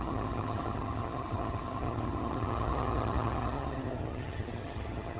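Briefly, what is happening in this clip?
Old diesel locomotive engine revved hard as it moves off at the head of a train of tank wagons.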